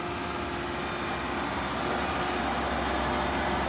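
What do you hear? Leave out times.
Caterpillar CS66B single-drum roller's diesel engine running steadily.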